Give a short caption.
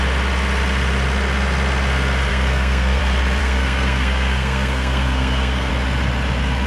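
A vehicle engine running steadily with a deep, even hum.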